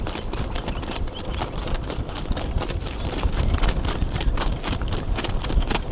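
Rapid hoofbeats of a Standardbred harness horse going at speed in front of a sulky, heard close up, with wind rumbling on the microphone.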